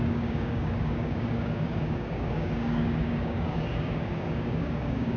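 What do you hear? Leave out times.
Steady railway-station rumble with a constant low electric hum, from a CPTM electric commuter train and the tracks around it.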